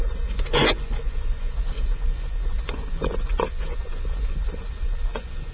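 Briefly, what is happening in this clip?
Underwater ambience: a steady low rumble.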